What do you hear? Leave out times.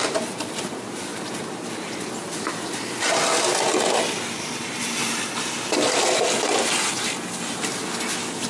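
Shovel blades scraping across a snowy paved driveway.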